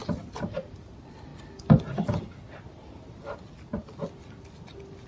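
Freshly glued fluffy slime being mixed, giving irregular soft squishes and sticky clicks, the loudest about two seconds in.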